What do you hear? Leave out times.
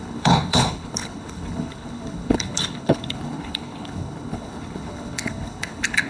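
Eggs being cracked over a ceramic bowl: a few sharp clicks of eggshell knocking and breaking.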